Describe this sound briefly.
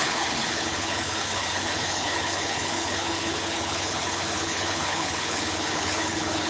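Tormach PCNC 1100 CNC mill cutting a UHMW polyethylene disc, with a shop vacuum running and its nozzle held at the cut to pull away chips. A steady hum carries shifting, stepping motor tones as the machine moves through the pattern.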